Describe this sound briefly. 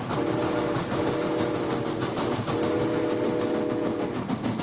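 Southern Pacific No. 2472, a 4-6-2 steam locomotive, and its train rolling right over the microphone: a loud, steady rumble of wheels on rail with clickety-clack.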